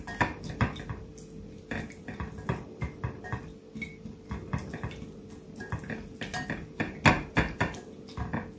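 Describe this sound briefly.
Whisk beating a thick yogurt marinade in a glass bowl.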